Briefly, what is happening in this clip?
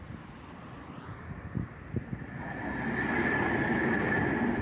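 Tatra T3M tram approaching along the track.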